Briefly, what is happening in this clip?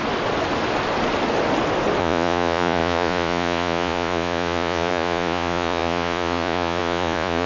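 Small mountain stream rushing over boulders.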